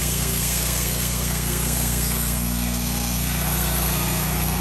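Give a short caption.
Truck-mounted pressure washer running with a steady low hum, under the steady hiss of the high-pressure water jet from the wand as it sprays a concrete porch and a screen door.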